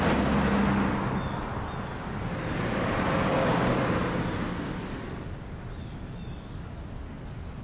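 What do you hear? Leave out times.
Two vehicles passing one after the other, each a rise and fall of road noise.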